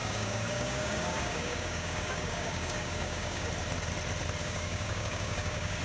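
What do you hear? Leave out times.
Motorcycle engine running at low speed as the bike rolls slowly.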